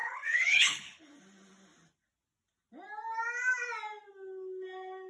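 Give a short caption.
Domestic cat yowling: a short rising yowl.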